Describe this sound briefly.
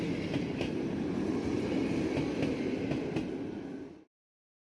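PKP InterCity passenger coaches rolling past at close range: a steady rush of wheels on rail with a few faint clicks.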